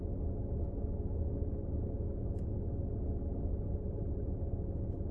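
Steady low hum heard inside a parked car's cabin, with a few faint thin clicks.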